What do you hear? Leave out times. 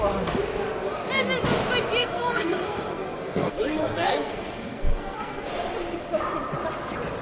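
Indistinct voices echoing in a large gym hall.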